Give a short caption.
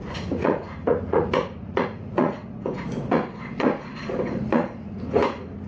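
A spoon stirring thick crème fraîche and flour in a glass bowl.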